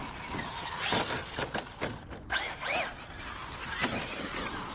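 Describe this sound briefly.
Traxxas Maxx Slash RC short course truck running on 6S, its brushless electric motor and drivetrain whining up and down in pitch as it accelerates and slows across the dirt track. Scattered clicks and knocks come from the tyres and chassis on the dirt.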